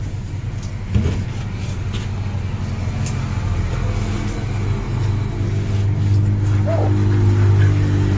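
A vehicle engine's low, steady hum that grows louder over the second half, with a single sharp knock about a second in.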